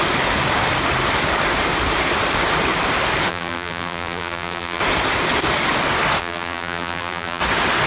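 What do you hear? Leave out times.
Shallow creek running over flat rocks, a steady even rush of water.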